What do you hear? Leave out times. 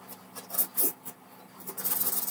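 Felt-tip marker scratching across paper in quick, irregular strokes, in short runs with brief pauses, as lines are sketched.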